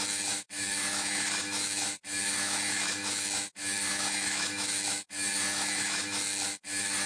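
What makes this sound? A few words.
electric buzz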